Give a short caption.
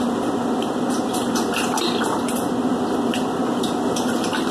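Steaks being squished and turned by hand in a wet marinade of barbecue sauce, seasoning and beer inside a stainless steel stockpot.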